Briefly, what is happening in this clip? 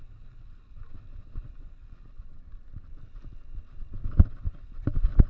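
Mountain bike being ridden on a dirt cross-country trail: a continuous rumble of tyres and riding noise, with irregular knocks and jolts as the bike goes over bumps.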